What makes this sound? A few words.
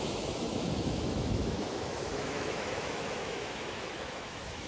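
ocean waves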